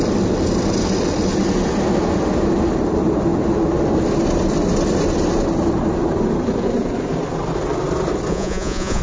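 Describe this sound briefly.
Automatic gantry car wash heard from inside the car: the wash machine runs steadily while water sprays and rotating brushes swish over the body, muffled by the cabin. The sound grows louder several times as the brushes and spray sweep past.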